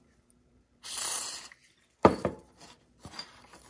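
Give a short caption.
Two short hisses of aerosol contact cleaner sprayed through a straw nozzle into a dismantled Alps K-series slide fader.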